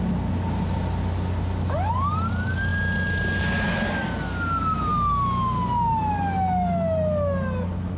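A single siren wail: the tone climbs steeply about one and a half seconds in, holds for a second, then slowly winds down, over a steady low engine rumble.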